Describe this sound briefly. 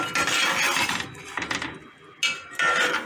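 Metal ladle stirring and scraping through pieces of boiled mutton in a metal cooking pot, knocking and clinking against the pot so that it rings briefly.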